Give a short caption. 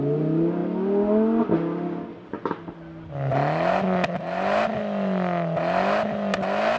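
A sequence of sports-car engine sounds. A Lamborghini Huracán's V10 accelerates with a rising note.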